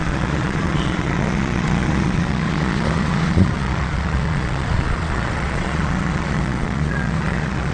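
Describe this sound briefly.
Engine and road noise of a songthaew (baht bus) pickup moving slowly through street traffic, heard from its open rear bench, a steady low rumble.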